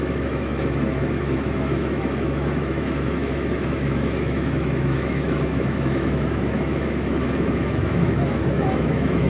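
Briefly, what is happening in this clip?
Steady background hum and noise.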